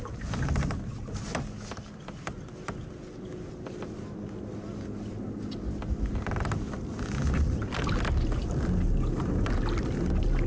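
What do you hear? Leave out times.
Wind rumbling on the microphone aboard a fishing kayak, with scattered short knocks and clicks of gear handled against the hull.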